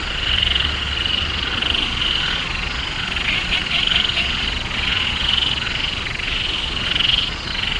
next to the bridge, Frogs chirping, Flow sound, Traffic Sound
Puli Township, 桃米巷48號